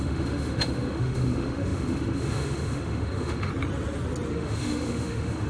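Steady low background noise of a busy buffet dining room, with indistinct murmur and a few faint clicks like dishes or utensils.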